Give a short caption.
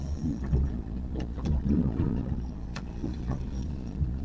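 Small motorboat at sea: water and wind noise around the hull over a steady low hum, with a few sharp knocks.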